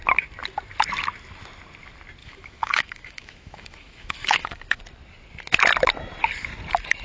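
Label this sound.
waves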